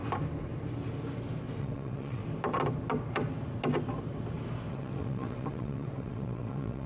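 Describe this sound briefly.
Several sharp knocks and clicks from a cabinet structure being handled.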